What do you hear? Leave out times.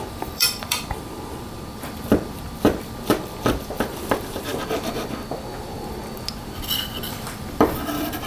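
Knife and fork cutting into a smoked meatloaf on a wooden cutting board: scattered light clicks and short scrapes of metal against wood.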